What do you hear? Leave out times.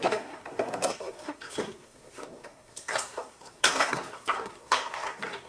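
A car wiring harness being handled and fitted by hand: irregular rustling, clicking and knocking of wires, plastic connectors and clips against the car's body panels.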